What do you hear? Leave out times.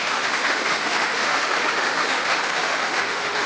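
Audience applauding after a talk.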